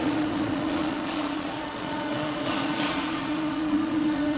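Automatic tool-change CNC wood router running: a steady high spindle whine over a steady rushing noise.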